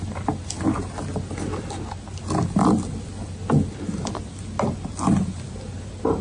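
Silicone spatula folding airy meringue into soufflé pancake batter in a glass bowl: irregular soft, wet squelches and scrapes, a few of them louder, roughly every half second to second.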